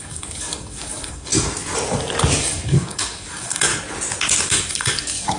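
Irregular sharp clicks and crackles of a nut being bitten and picked at, with soft rustling of bedding. The clicks bunch together in the second half.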